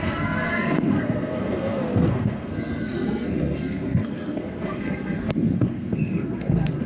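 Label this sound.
fireworks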